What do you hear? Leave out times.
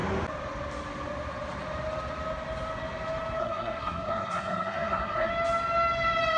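Outdoor civil-defense warning siren wailing.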